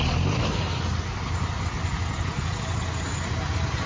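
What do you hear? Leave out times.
Heavy diesel engine of earthmoving machinery running.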